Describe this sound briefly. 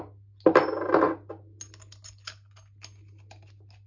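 Brass plumbing fittings handled and screwed together by hand: scattered clicks and clinks of brass parts, two short scraping bursts.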